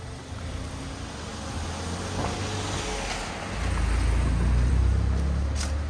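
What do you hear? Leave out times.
A car passing close by on a wet street.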